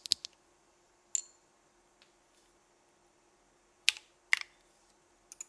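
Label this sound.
mechanical keyboard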